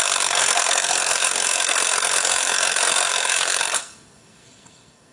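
Pistol-grip power tool running steadily with a high whine for about four seconds, tightening the nut on a Model T engine's camshaft gear, then stopping abruptly.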